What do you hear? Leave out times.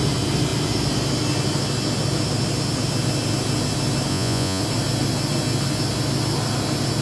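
Front-loading washing machine running steadily in its spin cycle, a constant motor and drum hum, while the drum is over-foaming from too much liquid detergent.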